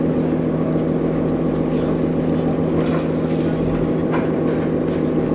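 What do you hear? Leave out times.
Canal tour boat's engine running steadily as the boat moves slowly along the canal, a low, even hum.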